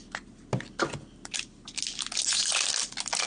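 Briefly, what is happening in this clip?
A few light clicks as trading cards are handled.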